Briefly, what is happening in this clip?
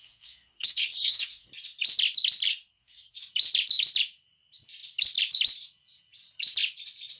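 Bar-winged prinia (ciblek) singing.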